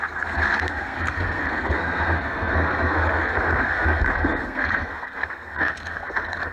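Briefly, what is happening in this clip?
Whitewash rushing and splashing against a surfboard and the action camera mounted on its nose as the board rides a broken wave.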